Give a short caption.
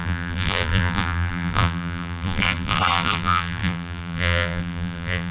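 Scattered soft clicks and rustles of a hand stroking a cat and rubbing a fleece blanket.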